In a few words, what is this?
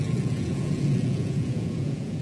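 train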